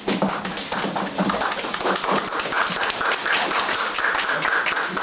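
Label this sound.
applause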